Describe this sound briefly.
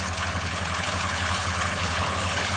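Kubota SR40 combine harvester's diesel engine running steadily with a low drone while the machine cuts and threshes rice.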